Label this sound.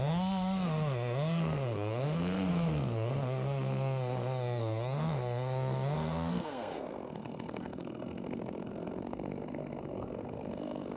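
chainsaw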